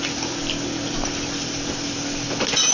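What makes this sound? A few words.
chip bag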